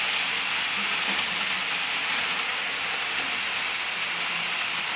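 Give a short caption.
HO scale model freight train running on the layout, pulled by a Life-Like 0-4-0 steam switcher: a steady hissing rattle of the cars' wheels on the rails.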